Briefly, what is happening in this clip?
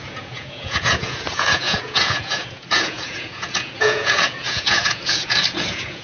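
Pineapple rind being sliced off against a boti blade: irregular short cutting and scraping strokes through the fibrous peel.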